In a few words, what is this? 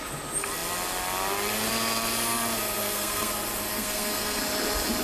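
RC motor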